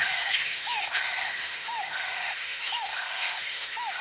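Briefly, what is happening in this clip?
African bush ambience of wild animal calls.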